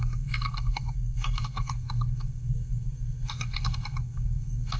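Numbers being typed on a computer keyboard into a calculator, in quick runs of several keystrokes with short pauses between.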